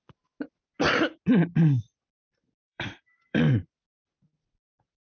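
A person coughing and clearing their throat, a quick cluster of harsh coughs about a second in, then two more a couple of seconds later.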